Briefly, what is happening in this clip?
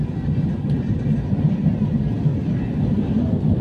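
LRT-1 light-rail train running between stations, heard from inside the car as a steady low rumble with a faint steady high tone above it.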